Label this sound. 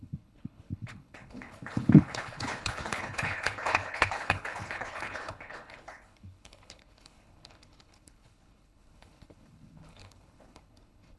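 applause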